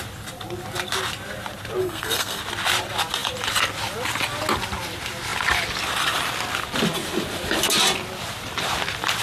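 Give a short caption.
Sharp metallic clicks and knocks of a steel military ammunition can's lid latch being handled.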